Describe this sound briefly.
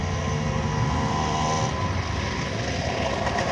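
Old British motorcycle engines running among a group of bikes: a low rumble throughout.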